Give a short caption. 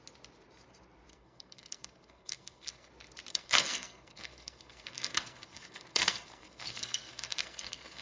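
Thin plastic parts bag crinkling as it is handled and opened, with small plastic building pieces clicking against each other and the table.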